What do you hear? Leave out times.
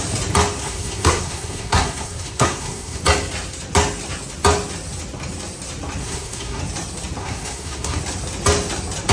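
The 1893 Oriental gas engine, a large two-cylinder sternwheeler engine, running with sharp firing pops over a steady low drone.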